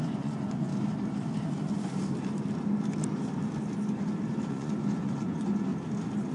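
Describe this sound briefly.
Cabin noise inside an Airbus A330 taxiing on the ground: a steady low drone from the jet engines near idle and the airflow, with no build-up of thrust. A few clicks stand out against it.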